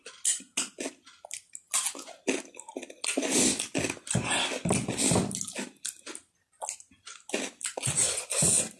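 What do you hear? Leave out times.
Close-up eating sounds: chewing of crunchy cucumber slices and instant noodles, with wet mouth sounds in short, irregular bursts.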